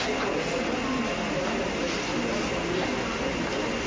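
Indistinct murmur of many voices, a crowd of people talking over one another.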